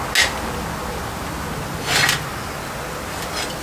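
Metal rotisserie spit being worked out of a cooked whole chicken on a metal tray. There is a sharp click about a third of a second in, then two brief scrapes, about two seconds in and again near the end.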